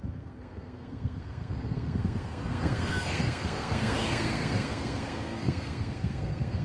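Seibu 20000-series electric train approaching, a rumbling noise that grows louder from about a second in and then holds steady.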